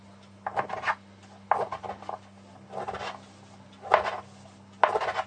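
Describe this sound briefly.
Rim of a tea glass pressed down through a rolled, walnut-filled baklava dough log onto a wooden board, cutting out crescents.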